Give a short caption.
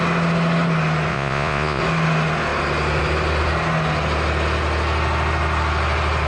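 Farm tractor engine running steadily while working the front-end loader, its pitch shifting a little as it moves and lifts.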